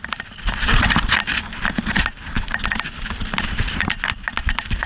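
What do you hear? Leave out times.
Mountain bike ridden over a rough forest dirt trail: tyres rolling over dirt and leaf litter, with frequent irregular rattles and knocks from the bike over bumps.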